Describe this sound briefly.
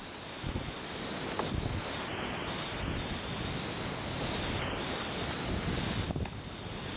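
Loud, steady rush of whitewater as the kayak runs through a rapid, heard from the boat itself, with a few short low thumps.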